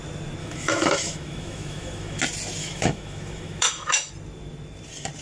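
Dishes handled on a kitchen counter: a ceramic plate of whole spices picked up, moved and set down, giving about six short knocks and clinks.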